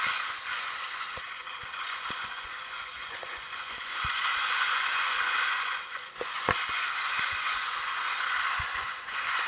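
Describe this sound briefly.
Snow hissing and scraping under a rider sliding down a ski run, swelling and fading with each turn.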